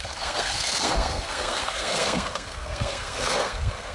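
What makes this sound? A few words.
splashing water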